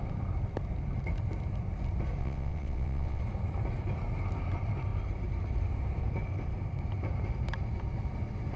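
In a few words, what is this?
steam train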